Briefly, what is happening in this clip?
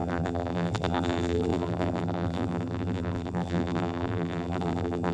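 Murmur of diners' voices in a restaurant, with a man chewing a bite of toasted bread topped with blue cheese.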